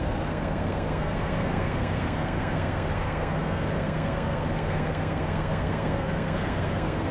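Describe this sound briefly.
Kitfox STi light aircraft's engine and propeller droning steadily in cruise, with an even low hum that holds the same pitch throughout.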